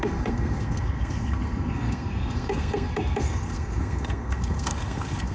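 Light plastic clicks and knocks from handling the oil funnel and the engine's oil filler cap: two near the start and a quick run of four about halfway through, over a steady low background rumble.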